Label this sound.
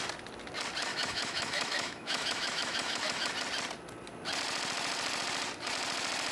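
airsoft gun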